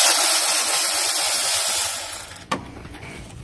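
Electric ratchet running for about three seconds as it spins out one of the E12 bolts holding the stock crankshaft damper, then cutting off abruptly, followed by a single click.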